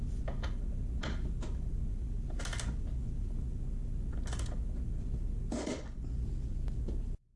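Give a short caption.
Hand tool working the motorcycle's rear axle nut.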